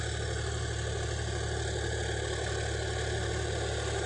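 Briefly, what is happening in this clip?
Sonalika DI-47 RX tractor's diesel engine running steadily under load while driving a rotary tiller through dry soil.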